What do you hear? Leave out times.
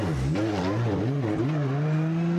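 Drift cars at a racetrack, their engines revving up and down hard with tyres squealing as they slide, picked up by a shotgun microphone at the trackside. Several clips are cut together.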